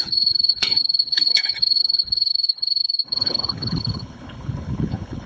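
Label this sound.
cricket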